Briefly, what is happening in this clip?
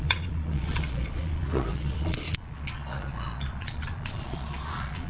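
Chopsticks clicking against small porcelain bowls and plates while a person eats, a scattered run of light clicks over a steady low hum.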